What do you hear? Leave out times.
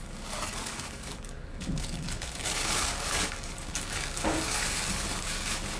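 A plastic baking bag crinkling and rustling as baked potato pieces and meat slide out of it into an enamel bowl.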